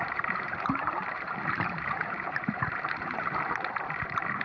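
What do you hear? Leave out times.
Underwater sound recorded through a camera's waterproof housing: a steady muffled water rush with constant fine crackling, and irregular low rumbles from the swimmer's movement.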